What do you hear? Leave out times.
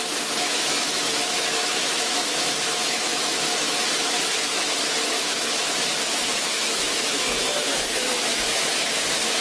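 Shower running: water spraying from a square rain showerhead onto a stone pebble-mosaic tile floor, a steady even hiss of falling water.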